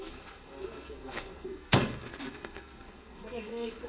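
A single sharp knock on the casing of an old CRT television, struck by hand to make its snowy, flickering picture show properly. Faint sound plays beneath it.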